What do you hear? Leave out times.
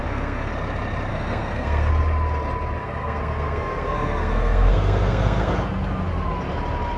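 Caterpillar 3406E inline-six diesel of a Kenworth W900L semi truck pulling away with its trailer and driving past.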